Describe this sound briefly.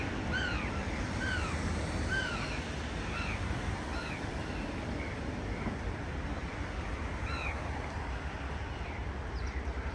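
Crows cawing again and again, several birds overlapping, over a steady low hum of city traffic.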